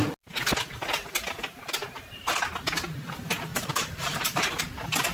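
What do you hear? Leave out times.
A few sharp knocks and clicks from wooden crossbow strips and a small metal part being fitted together.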